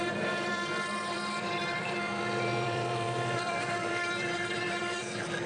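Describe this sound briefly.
A 6090 CNC router's spindle running with a steady high whine as its small ball-nose bit carves a 3D relief into MDF.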